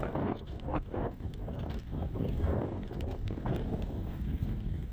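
Mountain bike riding a dirt forest trail: a steady rush of wind on the microphone and tyre rumble, with irregular knocks and rattles from the bike over bumps.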